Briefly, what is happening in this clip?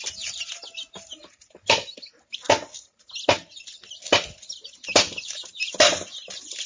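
Young desi chicks peeping steadily and high while feeding around a plastic feeder, with scattered light taps.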